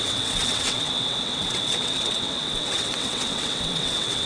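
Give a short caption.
River water rushing steadily.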